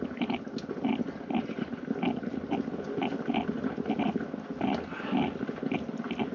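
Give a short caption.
Stovetop percolator coffee pot perking.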